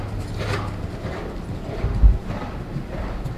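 Hoofbeats of a dressage horse moving over the arena's sand surface, a steady rhythm of soft strikes. A single low thump about halfway through is the loudest sound.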